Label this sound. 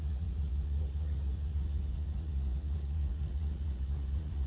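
car engine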